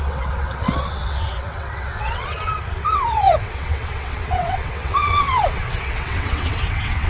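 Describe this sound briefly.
Seven-week-old puppies whimpering while they play.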